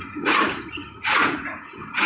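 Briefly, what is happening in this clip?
Hand-cranked chaff cutter (toka, kadba kutti) chopping green fodder.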